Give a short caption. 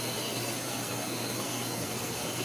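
Steady hiss with a low hum underneath.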